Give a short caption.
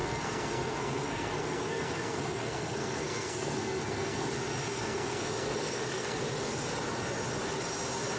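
Twin rear-mounted turbofan engines of a Bombardier Challenger business jet running, a steady jet rush with a high whine.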